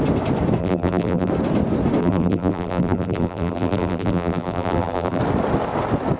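A Ford vehicle driving over a rough, stony dirt road, with constant jolting and rattling from the tyres and body over the gravel. Wind buffets the microphone held out of the open window.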